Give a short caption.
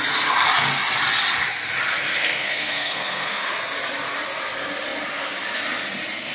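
Lionel Rock Island switcher model locomotive running on the layout's track under transformer power.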